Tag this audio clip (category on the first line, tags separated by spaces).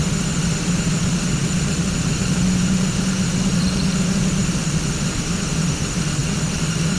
Soundscapes > Nature
nature modified-soundscape raspberry-pi natural-soundscape phenological-recording artistic-intervention sound-installation Dendrophone alice-holt-forest weather-data soundscape field-recording data-to-sound